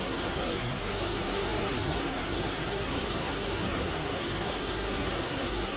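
Steady, even hiss of room tone and recording noise, with no distinct sound events.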